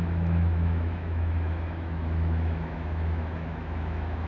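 Beech 99A Airliner's twin Pratt & Whitney PT6A turboprops and propellers giving a steady low drone as the aircraft climbs away after takeoff, slowly fading as it recedes.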